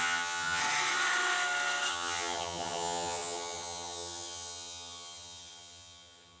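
Hand-held rotary tool with a carbide burr grinding the edge of thin brass sheet, a steady whine with a rasping hiss. About two and a half seconds in the grinding stops and the tool winds down, its whine falling steadily in pitch and fading out.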